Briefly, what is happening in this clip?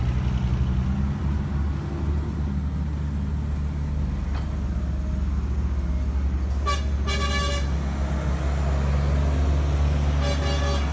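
Heavy diesel excavator engine running steadily.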